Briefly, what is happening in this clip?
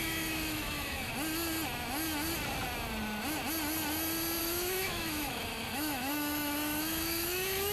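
RC car's nitro engine heard from onboard, revving up and dropping back again and again as the car accelerates down the straights and lifts off for the corners.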